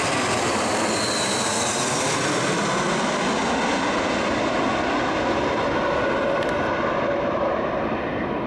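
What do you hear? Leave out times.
Twin-engine Airbus A320-family jet airliner on final approach, gear down, passing low directly overhead.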